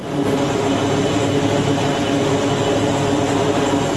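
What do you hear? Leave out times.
Steady flight-deck engine noise.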